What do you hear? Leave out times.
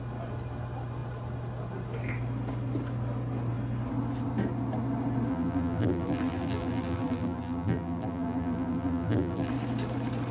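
Pork broth boiling hard in a wok while a metal ladle scoops and pours it into a bowl, with several sharp clinks of the ladle against the pan and bowl. A steady low hum runs underneath.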